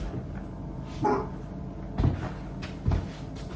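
Soft footsteps in trainers on a wooden floor, four light steps spaced about a second apart, with one brief pitched sound near the middle.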